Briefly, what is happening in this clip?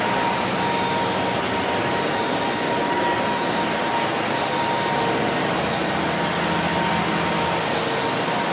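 Electric floor sanding machine running steadily on wooden parquet, a continuous grinding noise with a constant high whine from its motor.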